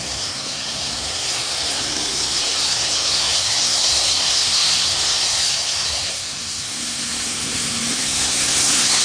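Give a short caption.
N gauge model train of a Tokyu 5050 series 4000 running on model track: a steady hiss of small wheels on the rails with a faint motor hum, swelling and fading several times as the train passes close by on its loop.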